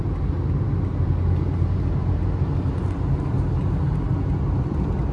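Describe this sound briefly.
Steady in-cabin drone of a small petrol car at highway speed, tyre and wind noise mixed with the engine of a Citroën C3 1.0, a three-cylinder.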